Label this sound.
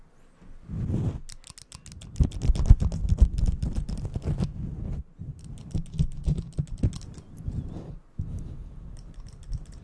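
hair clippers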